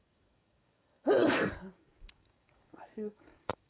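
A person sneezes once, loudly and suddenly, about a second in. A short, faint vocal sound follows, then a sharp click near the end.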